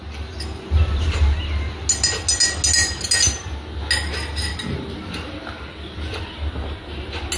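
Metal spoon stirring a drink in a glass tumbler, clinking against the glass in a quick run of strikes about one and a half seconds in, then a single clink and a few more near the end.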